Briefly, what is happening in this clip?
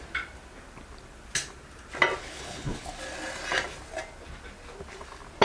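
Plates and tableware clinking and knocking in scattered short hits as a table is laid and a platter is set down.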